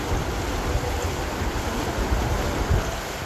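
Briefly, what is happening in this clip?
Low fountain jets bubbling and splashing into a shallow pool: a steady rush of water, with wind buffeting the microphone.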